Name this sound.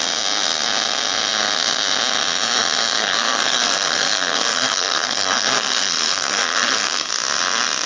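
welder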